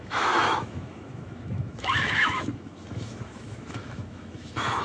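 Fishing reel being worked while playing a hooked kingfish: short bursts of reel and line noise every one to three seconds, over wind on the microphone.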